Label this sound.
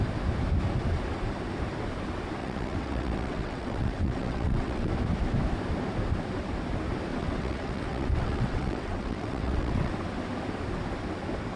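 microphone noise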